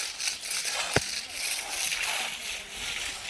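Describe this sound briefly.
Indistinct background voices over outdoor noise, with scattered sharp clicks.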